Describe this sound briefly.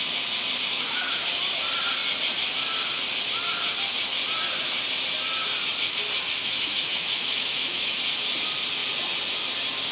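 A chorus of summer cicadas makes a steady high hiss.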